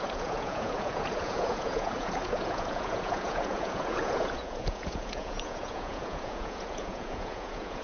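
Small rocky river running over stones: a steady rush of flowing water. About halfway through, the rush changes tone and gets slightly louder.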